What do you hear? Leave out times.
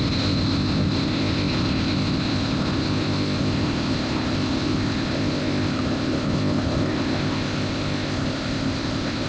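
Steady engine hum and tyre noise from a vehicle driving along a smooth asphalt road.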